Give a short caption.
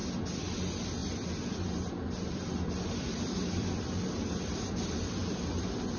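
Paint spray booth's ventilation running: a steady rush of air with a low fan hum that does not change.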